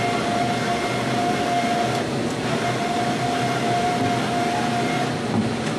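Varian linear accelerator's collimator jaws being driven open by their motors: a steady whine that stops about five seconds in. Steady ventilation noise runs underneath.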